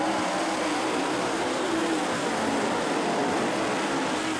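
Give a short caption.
Dirt late model race cars' V8 engines racing around the track, their pitch rising and falling as they accelerate and pass.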